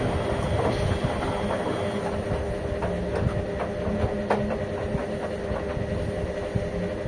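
LG front-loading washing machines running a wash: a steady motor hum over a low rumble, with scattered light clicks and knocks.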